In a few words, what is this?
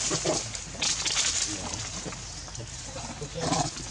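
monkey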